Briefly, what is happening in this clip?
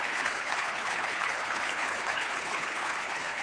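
Large audience applauding.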